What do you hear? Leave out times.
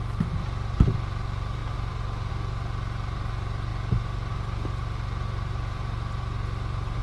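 A 4,000 PSI engine-driven pressure washer runs steadily.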